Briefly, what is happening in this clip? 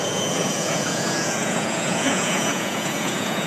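Tesmec 1075BW trencher working: a steady machinery rumble with shifting high metallic squeals over it, growing louder as it goes.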